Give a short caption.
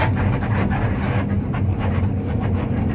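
Intercity bus engine running at low speed, heard inside the cabin near the driver: a steady low drone with many small clicks and rattles.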